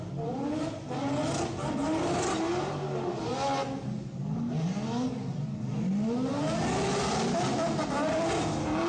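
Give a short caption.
Drift cars' engines revving hard, the pitch sweeping up and dropping back over and over as the cars slide around a wet track in tandem.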